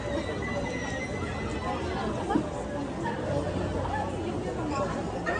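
Crowd chatter: many people talking at once, no single voice standing out.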